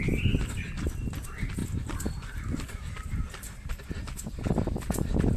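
A person's running footsteps on asphalt, a rhythm of thuds picked up by a hand-held phone's microphone along with handling noise.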